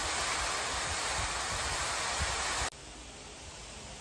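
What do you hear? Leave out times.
Steady outdoor rushing hiss.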